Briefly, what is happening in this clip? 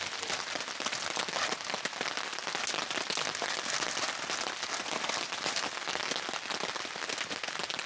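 Steady rain pattering, a dense, even spread of fine drops.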